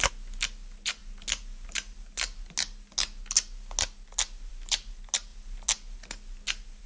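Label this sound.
dust absorber sticker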